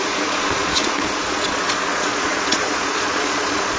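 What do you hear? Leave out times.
Hands opening a taped cardboard box.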